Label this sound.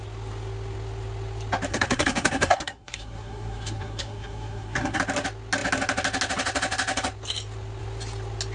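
hammer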